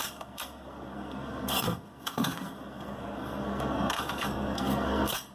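Metal magazine being pushed into and released from the magazine well of an AR lower receiver: a series of sharp metallic clicks and clacks from the mag catch and the magazine body, the loudest near the end. The newly fitted ambidextrous magazine release lets the magazine drop at the lightest touch, which the owner sees as a possible problem.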